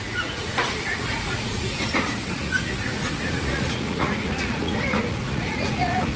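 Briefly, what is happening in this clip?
Electric bumper cars running with a steady hum and hiss and scattered clicks and knocks.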